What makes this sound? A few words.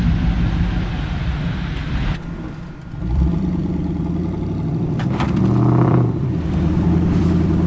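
truck engine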